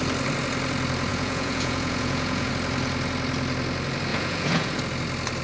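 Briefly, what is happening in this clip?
Diesel engine of a JCB 3DX backhoe loader running steadily as it works.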